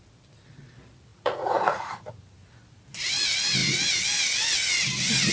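Battery-powered facial cleansing brush switched on about two and a half seconds in, its small motor buzzing steadily with a wavering pitch as the bristle head works against the cheek. A brief rustle of handling comes just before.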